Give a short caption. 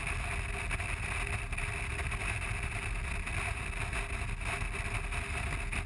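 BMW R1200 boxer-twin motorcycle cruising at steady highway speed. Its engine drone is mixed with heavy, steady wind rush on the helmet-mounted camera.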